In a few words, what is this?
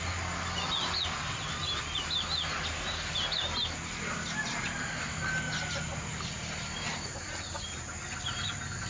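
chicken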